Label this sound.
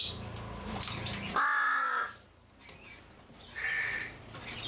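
crow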